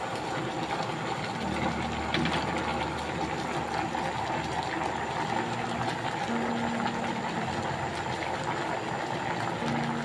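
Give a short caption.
Saucepan of papaya in coconut milk boiling hard on a gas burner, a steady bubbling hiss.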